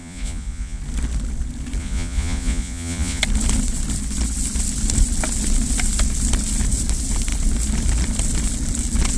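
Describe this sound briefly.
Bicycle riding along a gravel and dirt forest track: tyres crunching over the stones with scattered clicks and rattles, and wind buffeting the microphone.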